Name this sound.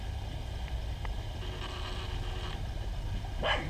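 dog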